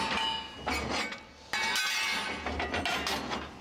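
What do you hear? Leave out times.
Steel truck frame rails and clamps clanking against each other as the rails are lined up and clamped.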